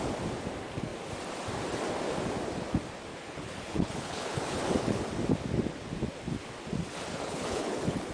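Sea surf breaking and washing on the shore, with strong wind buffeting the microphone in irregular low thumps.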